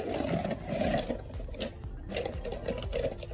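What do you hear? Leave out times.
A plastic basin holding water and toy cars being handled and moved about: irregular knocks, clicks and scraping.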